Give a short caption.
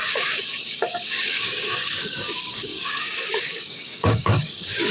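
Chicken pieces sizzling in ghee with crushed garlic and ginger in a clay handi, stirred with a wooden spoon that scrapes and knocks against the pot.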